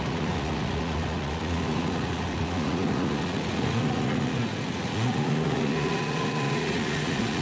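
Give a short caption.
Supercharged V8 in a Chevy Silverado, fitted with an LT4 blower and a new cam, idling steadily on a fresh tune.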